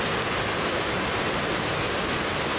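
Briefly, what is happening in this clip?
Mountain stream rushing over rocks and small cascades, a steady, even rush of water.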